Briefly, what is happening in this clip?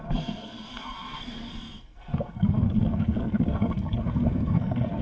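Scuba diver breathing underwater through a regulator.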